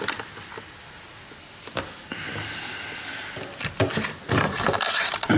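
Scattered clicks and knocks of a person moving and handling things, with a brief faint hiss in the middle; the rustling and knocking grow denser and louder over the last two seconds.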